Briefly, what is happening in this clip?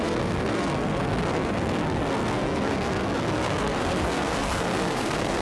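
In-flight noise from an onboard camera riding on an RC Wot 4 model aircraft: a loud, steady rush of wind and airflow over the microphone, blended with the plane's motor running.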